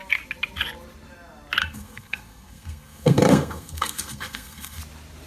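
Handling noise from steel lathe-chuck top jaws: a few sharp clicks of the jaws knocking together in the hand, then one louder clatter about halfway through, followed by lighter paper handling near the end.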